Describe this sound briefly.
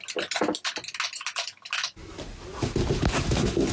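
Handling noise: a quick irregular run of clicks and taps.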